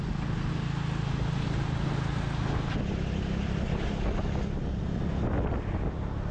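Tuk-tuk's motorbike engine running with a steady low hum while under way, with wind and road noise rushing over the microphone.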